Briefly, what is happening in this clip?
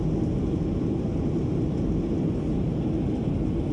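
Steady low roar inside a jet airliner's cabin in flight, from the engines and the air rushing past the fuselage.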